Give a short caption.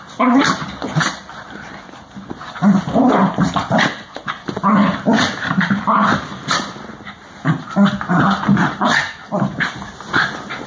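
An adult West Highland white terrier and a Westie puppy playing, with dog vocalizations in short, irregular bursts. Sharp clicks and knocks are scattered throughout.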